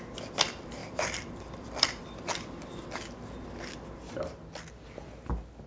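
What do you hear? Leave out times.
Hand-twisted pepper mill grinding peppercorns.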